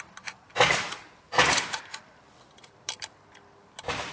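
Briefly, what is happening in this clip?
Metal hand tools clicking and clinking against steel bolts in irregular sharp ticks and knocks.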